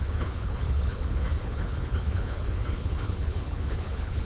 mechanisches laufband für fussgänger auf stadtbrücke, morgens
soundmap nrw
- social ambiences, topographic field recordings